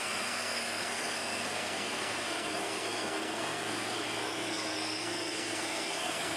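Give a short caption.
Heavy truck engines, among them a fuel tanker's, running at low revs as the trucks crawl through a steep hairpin bend, over the steady hiss of heavy rain.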